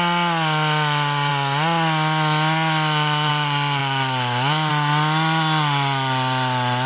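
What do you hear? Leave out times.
Hyundai 45cc two-stroke chainsaw.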